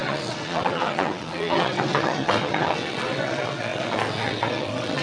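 Indistinct background chatter of several people talking, over a steady low hum.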